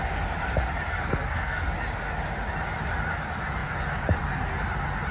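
A huge flock of snow geese calling all at once, a steady dense chorus of overlapping honks. A few brief low thumps cut through it, the loudest about four seconds in.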